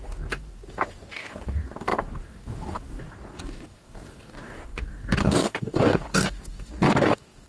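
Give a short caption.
Hand-work on the metal parts of an antique Singer sewing machine: small clicks and scrapes of a screwdriver turning steel screws.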